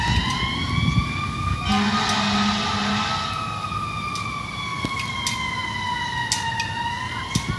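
Fire engine siren wailing, its pitch slowly rising and falling as the truck drives away and it fades a little. A brief lower blast sounds about two seconds in.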